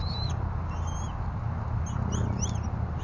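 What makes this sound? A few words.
bird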